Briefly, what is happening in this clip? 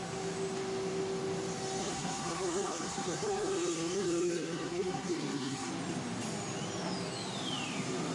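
Biesse Rover K CNC router machining wood: the spindle gives a steady high whine over an even rushing noise.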